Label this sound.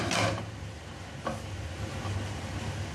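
dishes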